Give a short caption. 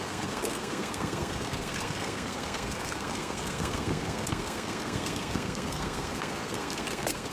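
Steady rain pattering, full of fine drip-like ticks.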